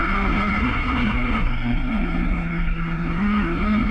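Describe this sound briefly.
Sport motorcycle engine running hard at speed, with heavy wind rush on the camera's microphone.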